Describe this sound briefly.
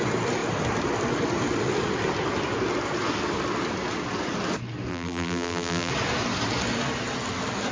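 N-scale model freight train running around the layout track: a steady running noise of the small locomotive and its cars on the rails.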